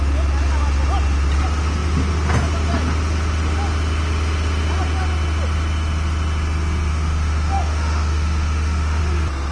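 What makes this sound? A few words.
crane engine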